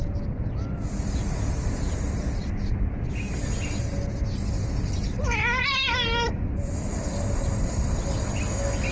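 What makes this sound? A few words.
cat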